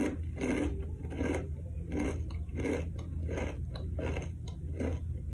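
A person chewing a crunchy snack with the mouth close to the microphone, a steady run of soft crunches about one and a half a second.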